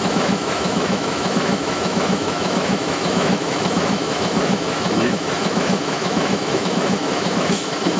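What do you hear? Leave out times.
Small offset printing press running, with a steady mechanical clatter and a fast, even rhythm of its rollers and sheet feed.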